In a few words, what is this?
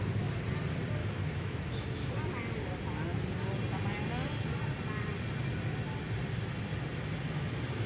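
traffic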